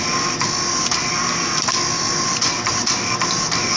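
3D-printed plastic pen plotter running, its small motors humming steadily with irregular sharp clicks, two or three a second, as it works through a drawing.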